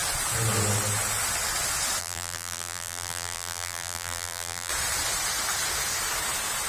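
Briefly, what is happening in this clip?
Steady rush and splash of running water at a swimming pool.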